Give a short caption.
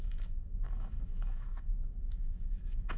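Thin plastic packaging being opened and handled.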